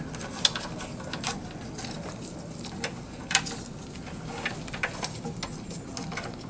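Scattered light clicks and rustles of gloved hands working plastic waste tubes through a printer's metal frame, over a faint steady low hum.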